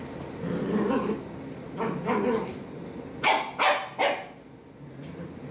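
A young dog growling in repeated low rumbles while tugging on a cloth, with three sharp barks in quick succession about halfway through.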